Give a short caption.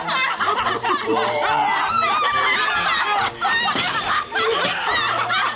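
Several people laughing loudly together, their high cackling voices overlapping throughout.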